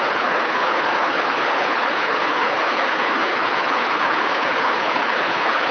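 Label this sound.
stream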